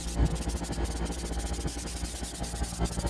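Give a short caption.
Compressed-air spray gun spraying bed liner from a screw-on canister: a steady hiss, broken a few times briefly as the trigger is let off.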